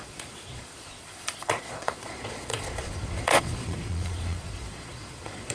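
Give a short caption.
Small scattered clicks and taps of a jeweller's screwdriver and tiny screws being refitted into a MacBook's plastic bottom case.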